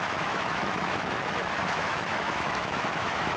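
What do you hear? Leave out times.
Heavy rain falling, a steady, even hiss with no let-up.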